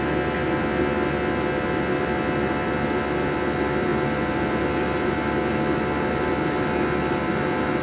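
Steady cabin drone of an airliner in flight: the even rush of engine and airflow noise with a constant hum of several steady tones.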